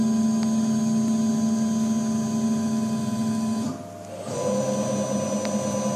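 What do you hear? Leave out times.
Emco PC Mill 50 CNC mill running programmed axis moves: its drive motors give a steady pitched hum and whine.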